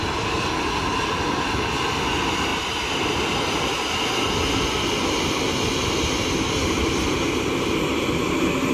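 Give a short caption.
Airbus A220 airliner taxiing on its geared turbofan engines at low thrust: a steady jet whine over a hum.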